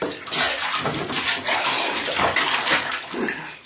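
A baby slapping the bathwater with his hands in a plastic infant bathtub: a rapid, uneven run of splashes that starts about half a second in and dies away just before the end.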